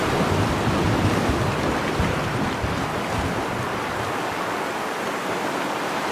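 Steady rushing noise of the sea, with a low rumble that eases off about three and a half seconds in.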